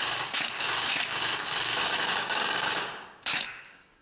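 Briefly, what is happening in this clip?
Airsoft gun firing: a quick string of single shots.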